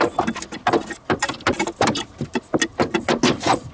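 Metal tongs and a lid lifter clinking and scraping against charcoal briquettes and the ash-covered lid of a cast-iron Dutch oven, in quick irregular clicks and clanks, as the hot coals are cleared off before the lid is lifted.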